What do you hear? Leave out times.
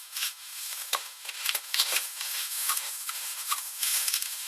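Hand-turned steel auger bit boring into a wooden log: a dense crackling and scraping as the cutting edge shaves the wood and chips break off.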